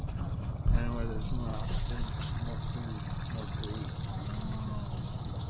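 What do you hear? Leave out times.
Low, indistinct talk among people on a boat deck over the steady low rumble of the trolling boat and water moving against the hull.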